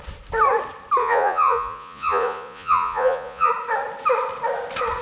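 Bear hounds baying on a bear's track, giving mouth over and over, about two calls a second, each call falling in pitch.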